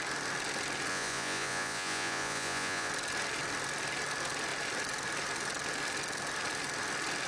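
An 8mm film projector running steadily, giving a hiss with a low hum, a high whine and a faint regular mechanical pulsing. No sound from the filmed scene itself; the home movie is silent.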